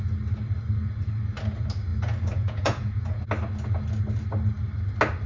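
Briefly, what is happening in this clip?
Scattered small clicks and taps of tools and wire against a metal breaker panel while a breaker is wired in.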